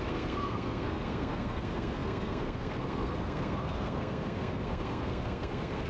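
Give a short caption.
Racing kart engine on a flying lap, its note rising and falling as the kart brakes for corners and accelerates out of them, under heavy wind noise on the onboard microphone.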